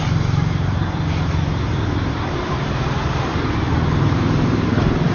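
Street traffic: a motor vehicle's engine running with a steady low hum that grows a little louder toward the end.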